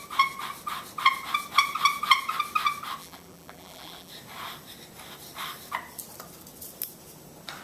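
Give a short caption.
A homemade slate-over-turtle-shell pot turkey call played with a peg striker, imitating a turkey.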